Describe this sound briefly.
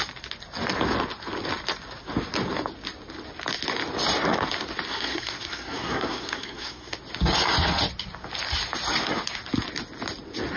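Gym chalk blocks crunching and crumbling as fingers squeeze and crush them into loose chalk powder: irregular crisp crunches at an uneven pace, with the loudest crunch late on. The blocks stay hard and crunchy under a soft, crumbly coating of chalk paste.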